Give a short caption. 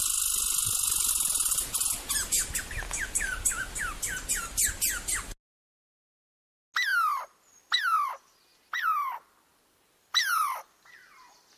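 A string of animal calls in separate edited sections.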